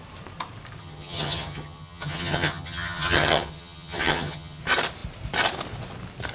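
A hinged stainless-steel wire grill basket scraping and rattling over the charcoal and the grill's metal frame as it is moved off the coals, in a string of short scrapes about one every half second to second.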